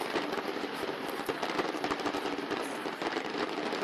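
Fireworks display: a dense, unbroken barrage of rapid crackling pops from many shells bursting at once.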